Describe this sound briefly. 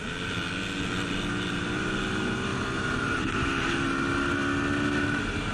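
Dirt bike engine heard from on board during short-track riding, revving up and easing off in long swells as it laps.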